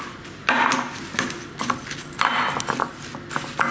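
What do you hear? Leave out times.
A spoon stirring a thick, sticky mixture of grain flakes and honey in a bowl: irregular scrapes with sharp clicks of the spoon against the bowl.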